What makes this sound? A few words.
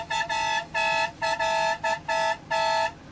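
truck horn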